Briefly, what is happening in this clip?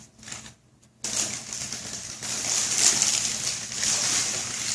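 A cat eating freeze-dried food nuggets from a small dish.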